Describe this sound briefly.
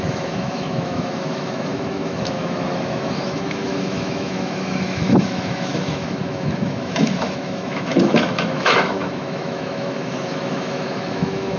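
Engine and hydraulics of a lorry-mounted Epsilon timber crane running steadily, with wooden knocks and clunks as the grab handles logs.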